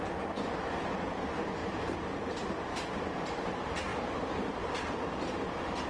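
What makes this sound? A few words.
train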